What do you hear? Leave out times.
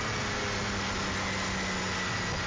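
Palmer JPLM sports-prototype's engine heard from on board, holding a steady note after easing off, with heavy wind rush over the open cockpit.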